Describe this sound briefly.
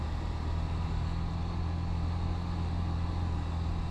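Motorcycle engine running steadily under load, straining up a steep climb.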